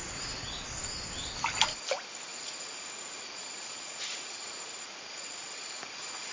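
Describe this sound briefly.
Crickets shrilling steadily in a high, fast-pulsing trill.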